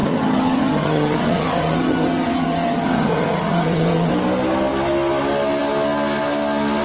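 Pulling truck's engine running at high revs under load as a square-body pickup drags a weight-transfer sled. Its pitch dips about four seconds in, then climbs again.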